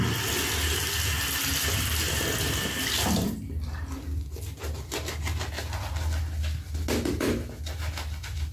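Bathroom sink tap running for about three seconds, then turned off. A couple of short knocks follow about seven seconds in.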